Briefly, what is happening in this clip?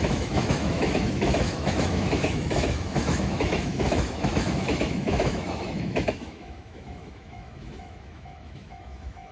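Container freight train wagons rumbling and clattering over the rail joints at close range.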